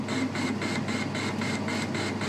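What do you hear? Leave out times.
Boxford metal lathe taking a parting-tool cut into a steel bar clamped off-centre in a four-jaw chuck.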